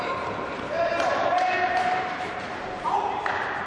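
Voices calling out, including one long held call, while an ice stock is thrown: a knock as the stock lands on the ice and a few sharp knocks besides, in a large hall.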